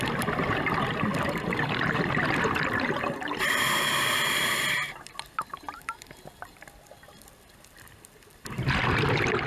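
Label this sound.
scuba regulator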